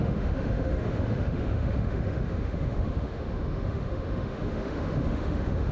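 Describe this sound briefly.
BMW G310GS single-cylinder engine running under way, with heavy wind rumble on the microphone.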